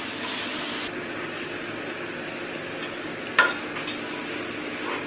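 Pasta being stirred in a pot as it fries with a steady light sizzle, with a sharp clack of the spoon against the pot about three and a half seconds in and a lighter knock near the end.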